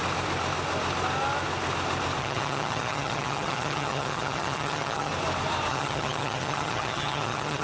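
Mil Mi-17 helicopter running on the ground with its main rotor turning: a steady, loud whir of rotor and turbine engines with a fast low flutter from the blades.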